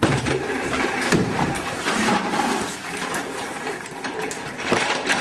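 Office chair casters rolling and rumbling steadily over the floor, with scuffs and knocks throughout.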